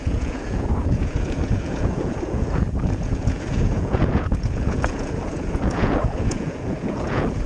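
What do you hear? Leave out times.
Mountain bike descending a dirt and gravel trail at speed: wind rushing over the camera microphone, with tyre noise and frequent rattling knocks from the bike over bumps.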